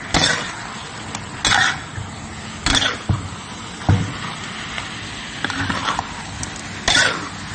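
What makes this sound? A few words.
spatula in wok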